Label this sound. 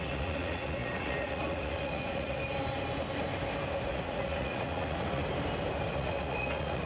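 freight train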